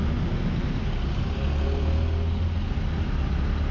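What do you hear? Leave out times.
Jeep engine running, heard from inside the cab as a steady low rumble.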